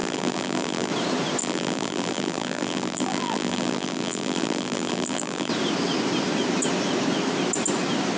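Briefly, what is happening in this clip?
River water flowing steadily, a constant rush, with many short, high-pitched ticks scattered through it.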